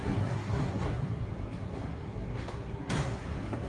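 Metal-furniture factory workshop noise: a steady machinery hum with two sharp knocks, the louder one about two and a half seconds in.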